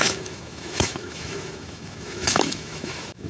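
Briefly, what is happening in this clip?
Wood being chopped.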